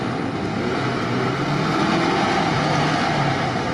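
Off-road vehicle engines running, a steady drone that grows louder about halfway through.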